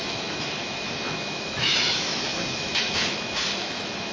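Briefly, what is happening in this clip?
DKW12T six-head extrusion blow molding machine running: a steady mechanical whir with a thin high whine.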